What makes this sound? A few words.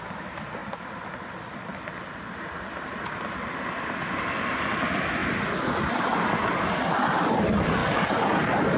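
vehicle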